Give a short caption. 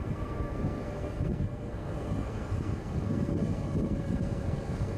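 Distant whistle of the German class 44 steam locomotive 44 1486-8: a faint steady whistle tone.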